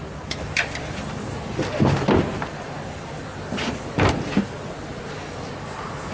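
A few scattered knocks and thuds, the loudest about two seconds in, with lighter ones near the start and around three and a half to four and a half seconds in.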